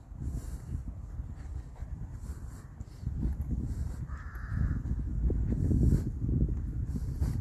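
Wind buffeting the microphone outdoors, an uneven low rumble that grows stronger in the second half, with a short harsh bird call about halfway through.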